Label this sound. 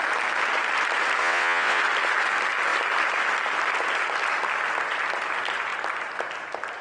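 audience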